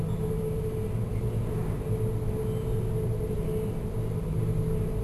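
Containership's engine and machinery droning steadily under way, a low rumble with a constant hum.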